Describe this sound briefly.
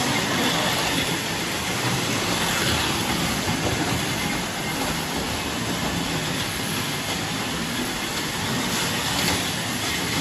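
Carrera slot cars' small electric motors whirring steadily as they run around the plastic track.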